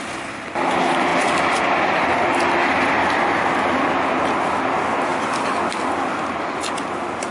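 Road traffic: a vehicle's engine and tyre noise come in abruptly about half a second in and slowly fade away, with a few light clicks on top.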